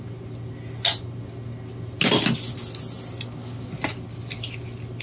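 Small hard objects clinking on a work table: a click about a second in, a short louder clatter a little after two seconds, and a faint click near four seconds, over a low steady hum.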